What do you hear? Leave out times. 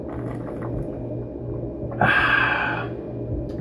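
A man swigging malt liquor from a 40-ounce bottle: faint swallowing over a steady low hum.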